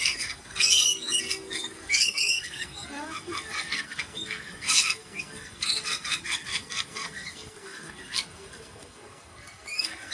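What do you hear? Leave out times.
A flock of rainbow lorikeets screeching and chattering, high calls coming in repeated short bursts one after another.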